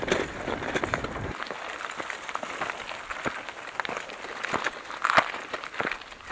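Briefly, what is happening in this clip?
Mountain bike ridden over a rough dirt-and-gravel track: tyres crunching and the bike rattling and clicking over bumps, with a low wind rumble on the handlebar microphone.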